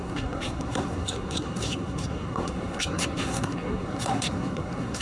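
Tennis racket striking the ball in groundstroke practice: sharp pops, the loudest about half a second in and again about four seconds in, with fainter ball bounces and hits between.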